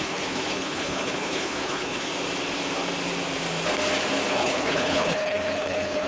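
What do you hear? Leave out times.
Interior cabin noise of a Scania K230UB single-deck bus: a steady hum from the Scania DC9 diesel engine with the air-conditioning blowing.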